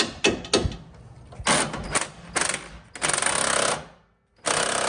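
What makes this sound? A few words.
impact wrench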